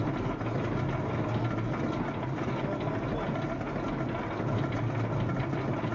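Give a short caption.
Wooden roller coaster train climbing the lift hill, with the steady mechanical drone of the lift mechanism running unbroken throughout.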